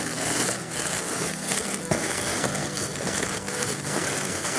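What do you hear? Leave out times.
Cornflakes being crushed by hand inside a clear plastic zip-top bag: the plastic crinkles while the flakes crackle as they break, without pause.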